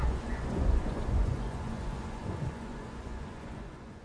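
Rain with a low, rolling thunder rumble, fading out steadily.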